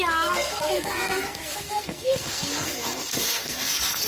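Young children's voices outdoors: a loud, high-pitched child's call right at the start, then quieter scattered chatter of children at play.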